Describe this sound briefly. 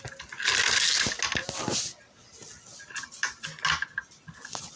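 Handling noise from a small toy-car box.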